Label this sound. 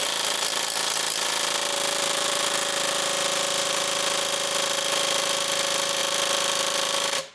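impact wrench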